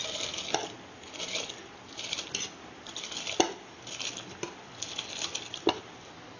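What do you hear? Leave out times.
Soaked basmati rice scraped out of a metal bowl with a steel spoon into a pot of boiling water: about seven scraping strokes, each a short gritty hiss, with a sharp clink of the spoon against the bowl now and then.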